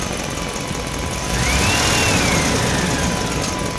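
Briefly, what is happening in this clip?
Remote-control toy dump truck running with an engine-like motor sound as it drives along a plank.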